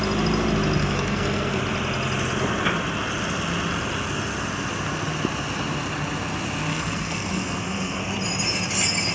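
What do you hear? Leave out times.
Engine of a small loaded dump truck running at low speed as it drives slowly across a dirt yard, a steady low hum.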